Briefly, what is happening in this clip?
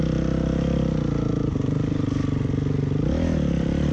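Dirt bike engine running as the bike is ridden along a snowy track, heard close up from the rider's own bike.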